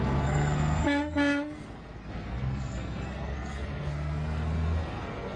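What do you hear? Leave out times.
Heavy diesel trucks passing close by with their engines running, one engine rising in pitch as it pulls away.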